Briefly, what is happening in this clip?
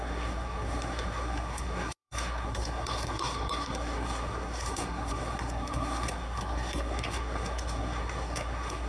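Silicone spatula scraping and tapping minced vegetables out of a plastic food processor bowl into a metal mesh strainer: small scattered clicks and scrapes over a steady low hum, with two brief cuts to silence.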